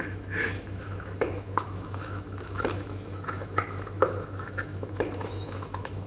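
Fingers working the strap and buckle of a patent leather stiletto sandal: faint, irregular small clicks and rubbing, over a steady low hum that cuts off suddenly near the end.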